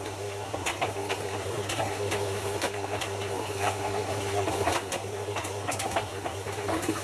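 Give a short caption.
Hotpoint Futura HF8B593 washing machine tumbling wet laundry while it heats the water for a 90 °C cotton wash. The drum motor hums steadily under frequent short knocks and splashes of the load dropping and sloshing in the drum.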